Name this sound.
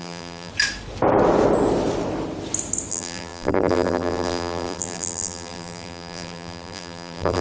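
bang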